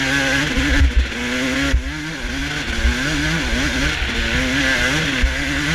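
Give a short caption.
2005 Suzuki RM250's two-stroke single-cylinder engine revving up and down continuously as the dirt bike is ridden hard on a motocross track, heard close up with heavy wind rush and occasional low thumps.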